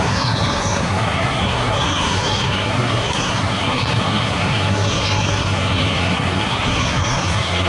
埔里鎮水上巷2號, Puli Township - Chicken sounds
in the morning, Chicken sounds
Zoom H2n MS+XY